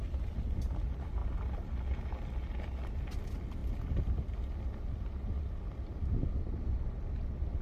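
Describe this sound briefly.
Wind buffeting the microphone through an open vehicle window while driving, with low road rumble.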